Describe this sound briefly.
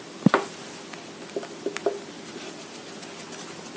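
A cat playing with a teaser wand on a carpeted floor by a cardboard box.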